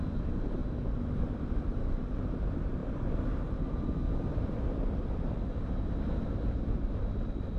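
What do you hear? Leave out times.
2019 Honda CB500X parallel-twin motorcycle cruising steadily at highway speed: an even engine drone under a loud rush of wind on the camera microphone.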